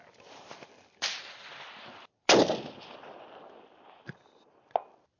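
A single 6.5 PRC rifle shot about two and a half seconds in: a sharp, very loud crack followed by a long fading echo. A quieter sharp report comes about a second and a half earlier.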